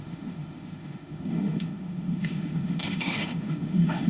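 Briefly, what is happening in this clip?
Metal cooking utensil clinking and scraping against a pan set on a backpacking canister stove: scattered sharp metallic clinks with a short ring.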